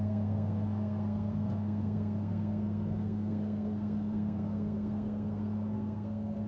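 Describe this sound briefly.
A vehicle engine running steadily at low speed: a low, even hum that slowly grows a little quieter.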